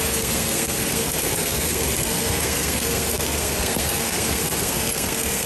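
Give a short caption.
Heavy rain pouring onto a flooded street: a dense, steady hiss with the patter of individual drops, starting abruptly a moment in. A faint steady hum runs underneath.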